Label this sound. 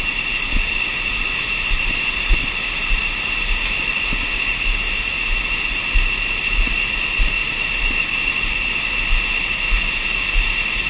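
insects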